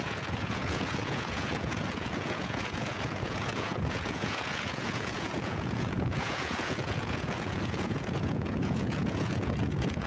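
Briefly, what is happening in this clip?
Heavy wind rushing over the microphone of a moving motorcycle, with engine and road noise low beneath it.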